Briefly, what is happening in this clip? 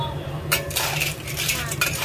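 A metal spatula scraping and clacking against a black wok as clams in their shells are stir-fried, the shells clattering in the pan.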